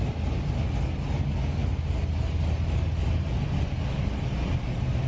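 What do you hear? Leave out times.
Chevrolet Corvette V8 engines running in a parking garage.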